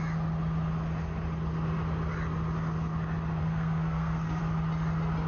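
Diesel train engine idling, a loud steady drone with one strong low hum.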